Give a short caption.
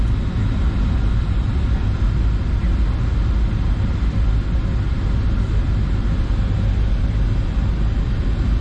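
Boeing 737-800 cabin noise on final approach: a steady low rumble of the CFM56 engines and rushing air.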